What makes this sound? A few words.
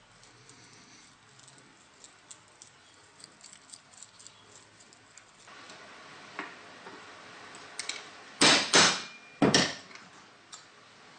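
knife and vise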